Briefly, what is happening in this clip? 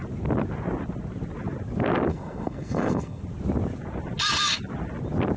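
Wind buffeting the camera microphone during a paraglider flight.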